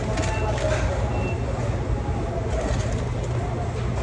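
Restaurant room tone: a steady low hum with faint background voices, and two short high beeps in the first second and a half.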